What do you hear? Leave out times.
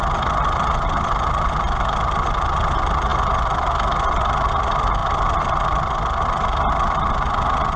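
Farmall H tractor's four-cylinder engine idling steadily, heard up close at the carburetor.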